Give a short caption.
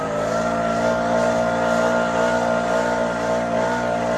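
Gas-powered backpack leaf blower running at high throttle, a steady engine drone with air rushing from the tube.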